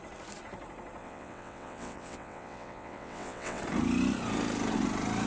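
Motorcycle engine running with a steady, rapid firing rumble, growing louder from about three and a half seconds in.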